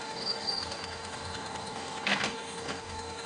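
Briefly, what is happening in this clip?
Small bench lathe motor running with a steady hum, while a metal watch bezel ring is worked against the tool in its chuck, giving about ten short, scattered clicks and scrapes.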